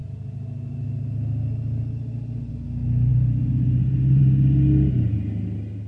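A TCL 30V 5G phone's startup sound playing through its speaker as it reboots: a low droning chime that swells, adds a higher note about three seconds in, and stops about five seconds in.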